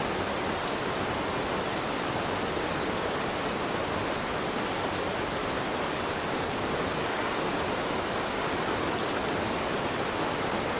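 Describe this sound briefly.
Steady rain, an even hiss of rainfall on a surface.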